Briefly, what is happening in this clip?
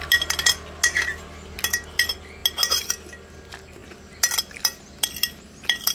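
Metal spoon clinking and scraping against a glass plate while scooping up the last of a meal.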